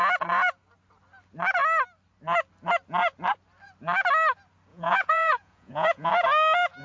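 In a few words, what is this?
goose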